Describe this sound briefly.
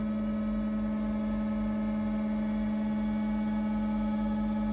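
Four-roll CNC plate bending machine running with a steady, even hum.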